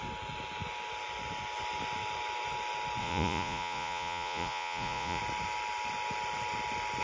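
Emergency Alert System attention signal, the steady two-tone alarm, sounding through a Midland weather radio's speaker over radio hiss and cutting off shortly before the end. It announces a tornado warning being broadcast.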